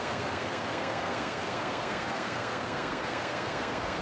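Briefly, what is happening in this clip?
Shallow rocky river rushing steadily over small rapids and boulders.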